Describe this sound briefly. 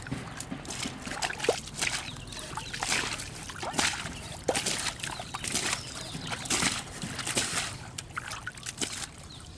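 Catfish thrashing in shallow muddy water.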